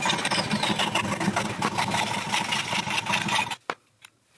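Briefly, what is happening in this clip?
Hacksaw cutting 15 mm copper pipe clamped in a small bench vise, played back sped up so the strokes run together into a fast rasping buzz. It comes in three stretches with short pauses between them.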